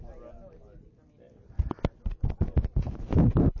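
Microphone handling noise: a clip-on mic being fitted, giving a fast run of knocks and rubbing thumps that starts about two seconds in and grows heavier near the end.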